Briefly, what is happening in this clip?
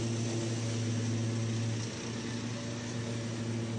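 Kubota ZG222 zero-turn mower and its towed Cyclone Rake leaf vacuum running steadily while collecting leaves: a continuous engine hum with a higher blower hiss, swelling and dipping a little as the machine moves and turns.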